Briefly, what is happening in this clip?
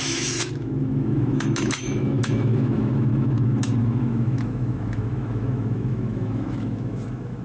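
Gas blowback airsoft rifle failing to fire on a freezer-chilled green gas magazine.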